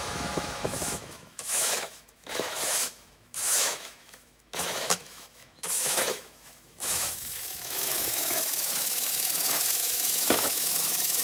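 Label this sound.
snow shovel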